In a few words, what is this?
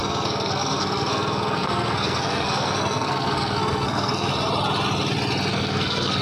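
engine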